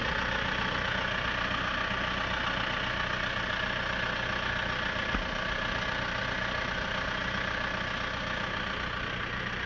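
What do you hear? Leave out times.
CLAAS Talos 240 tractor's 95-horsepower diesel engine running steadily, heard close up, with a couple of brief knocks.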